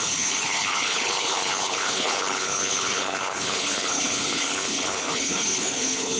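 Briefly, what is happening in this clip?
Electric RC model helicopter (Devil X360 with an 1,800 kV brushless motor) flying overhead. Its rotors and motor make a steady, loud whine whose tones shift in pitch a few times as it manoeuvres.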